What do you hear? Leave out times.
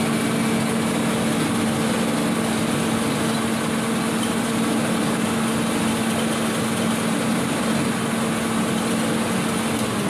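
Electric cargo tricycle's drive motor and rear wheels spinning on a roller test bench: a steady hum with a low whining tone.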